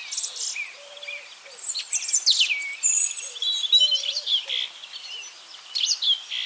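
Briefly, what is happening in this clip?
Dawn chorus of several garden songbirds: overlapping songs and calls made of quick high phrases and downward-sweeping notes.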